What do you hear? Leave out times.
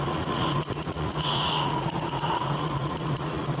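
Tattoo removal laser firing a rapid run of sharp clicks as the handpiece is worked over the tattooed skin, with a steady machine hum underneath.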